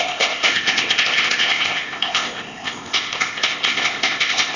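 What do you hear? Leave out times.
A utensil stirring hoisin-sauce marinade in a glass measuring cup, clicking against the glass in a quick, steady run of clinks.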